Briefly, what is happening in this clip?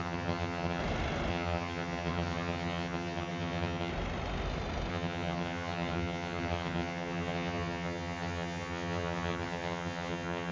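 Steady low engine rumble with a constant background din and a few faint ticks.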